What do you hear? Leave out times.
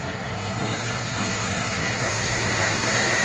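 Four-engine turboprop transport plane flying low overhead on landing approach.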